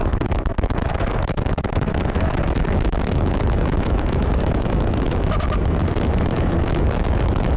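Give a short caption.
Kawasaki KRV 180 TCS under way: steady wind rumble buffeting the microphone, with the motorcycle's engine running underneath at an even pace.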